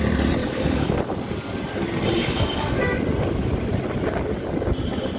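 Wind buffeting the microphone over the steady running noise of a Suzuki scooter being ridden along a road, its engine and tyres rumbling underneath.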